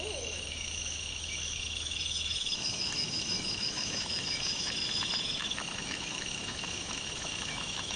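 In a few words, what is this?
crickets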